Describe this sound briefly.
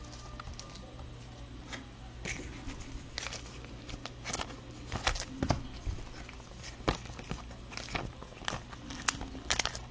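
Trading card pack wrapper being torn open and crinkled in the hands: irregular sharp crackles and tearing sounds.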